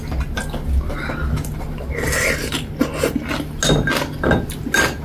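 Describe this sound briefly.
Scattered soft clicks and taps of a spoon and chopsticks against a ceramic bowl while eating, over a faint steady low hum.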